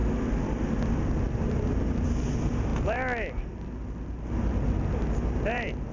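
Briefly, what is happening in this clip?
Street ambience.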